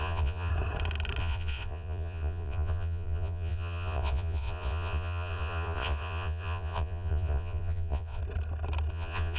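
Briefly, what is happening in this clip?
Mountain bike rolling down a dirt singletrack, heard through a handlebar-mounted camera: a steady loud low rumble from the ride, with frequent clicks and rattles from the bike and trail.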